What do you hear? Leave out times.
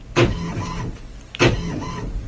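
Inkjet printer printing a page.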